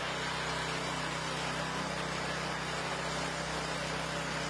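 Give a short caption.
Heavy vehicle engine running steadily at close range, with an even low hum.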